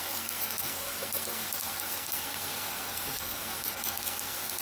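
Knitting needles clicking together faintly and irregularly as stitches are purled, a few light ticks a second.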